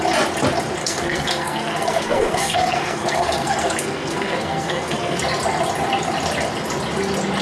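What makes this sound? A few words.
water tap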